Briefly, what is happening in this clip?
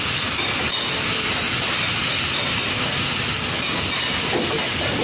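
Chopped cabbage sizzling as it is stir-fried in a stainless steel frying pan over a gas burner: a steady hiss, with a few light knocks from the stirring utensil.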